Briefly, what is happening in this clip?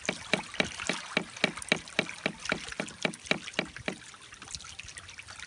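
Small waves slapping and lapping against the hulls of a Hobie Getaway catamaran as it sails through light chop: a rapid, uneven run of short slaps over a low wash of water.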